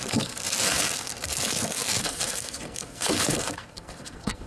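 Thin clear plastic bag crinkling and rustling in irregular bursts as it is handled and pulled off a binocular case. A brief lull about four seconds in is broken by a sharp click.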